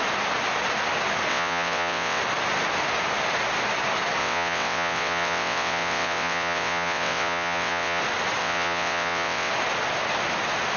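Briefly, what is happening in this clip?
Steady rainfall on palm trees and garden foliage: an even, unbroken hiss with no single drops standing out.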